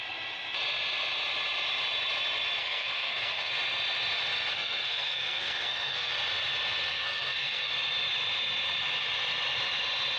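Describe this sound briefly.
HO-scale model Union Pacific diesel locomotives and coal cars running along the layout track.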